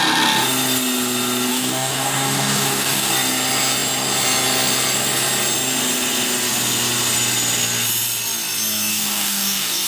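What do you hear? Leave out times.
Angle grinder with a thin cutting disc running and cutting along a painted boat hull's edge, its whine wavering in pitch as the disc is loaded.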